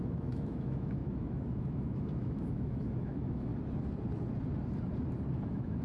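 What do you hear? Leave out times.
Steady cabin noise of an Airbus A330-200 airliner on approach: an even, loud rumble of engines and airflow heard from inside the passenger cabin.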